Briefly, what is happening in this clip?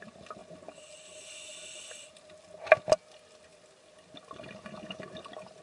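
Underwater sound.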